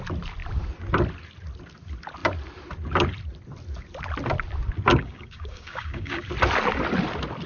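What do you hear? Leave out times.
Wooden boat being paddled.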